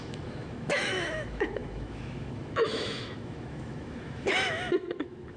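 A person's short, breathy gasps, four of them a second or two apart, with a few brief clicks between.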